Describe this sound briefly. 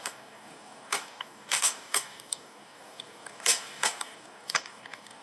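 Snap latches of an MSI MS-16Y1 laptop's screen bezel clicking free as a flat pry tool works along the lid's edge. The clicks are irregular and sharp.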